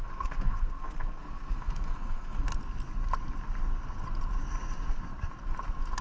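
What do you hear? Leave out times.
Electric bike rolling over a gravel path: a steady rumble with scattered crunching clicks from the tyres on the loose stones, and a constant thin whine running underneath.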